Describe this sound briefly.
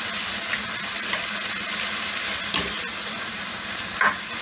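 Chicken and chopped tomatoes sizzling steadily in a non-stick pan while being stirred with a spatula, with a few short scrapes of the spatula against the pan.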